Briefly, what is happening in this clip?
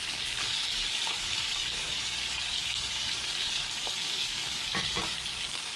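Blackened fish fillets frying in butter and oil in a very hot cast-iron skillet: a steady sizzle with scattered pops and spatters.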